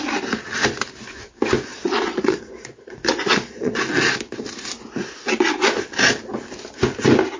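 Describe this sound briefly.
A blade scraping and cutting along packing tape on a cardboard box, with irregular clicks, rubbing and tearing as the taped edge is slit and pulled open.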